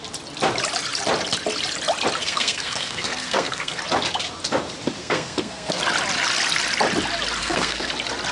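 Food-stall kitchen work: a steady watery hiss with many irregular clatters and knocks of utensils.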